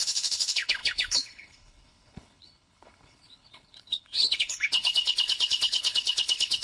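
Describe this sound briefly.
Wild birds chirping.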